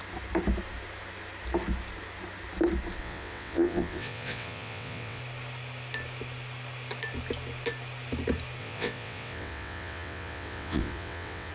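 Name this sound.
plastic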